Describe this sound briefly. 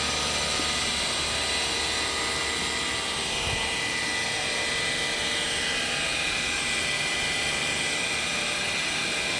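Model synchropter RC helicopter with intermeshing twin rotors running, its motor whining and rotors whirring.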